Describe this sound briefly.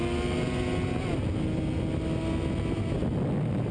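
Suzuki sport motorcycle engine heard from on board at speed on a track, its pitch climbing and dropping again and again as the rider works the throttle and changes gear.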